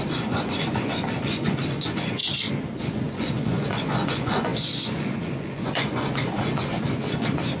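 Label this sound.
pencil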